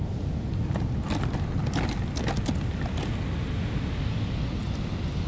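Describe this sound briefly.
Steady low outdoor rumble of wind buffeting the microphone.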